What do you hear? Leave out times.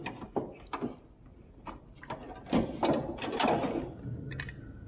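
Scattered metallic clicks and clinks of a wrench working an air-conditioning hard-line fitting at a car's condenser.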